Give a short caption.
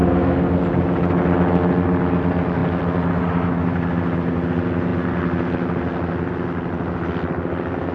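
Helicopter flying.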